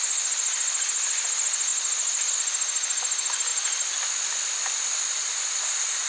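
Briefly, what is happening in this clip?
Evening insect chorus.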